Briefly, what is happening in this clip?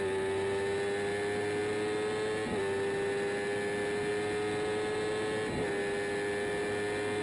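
Onboard sound of a Spire GT3 race car's engine running at a steady part throttle. Its pitch climbs slowly, with a few brief hitches at gear changes.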